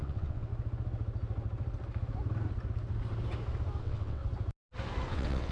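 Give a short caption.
TVS Apache 160 motorcycle running at low speed over a dirt track, a steady low rumble.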